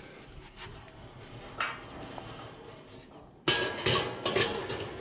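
Metal ash bucket of a charcoal kettle grill clanking against the grill as it is handled: a faint click, then a sudden run of three or four metal knocks and rattles about three and a half seconds in.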